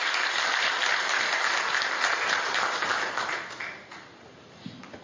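Audience applauding, dense clapping that dies away about four seconds in, followed by a couple of short knocks near the end.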